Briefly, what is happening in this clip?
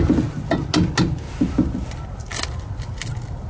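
An egg tapped against the rim of a stainless steel bowl and cracked open.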